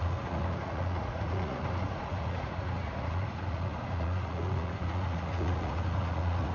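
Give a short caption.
Rice combine harvester's engine running steadily with a low drone as it reaps the field.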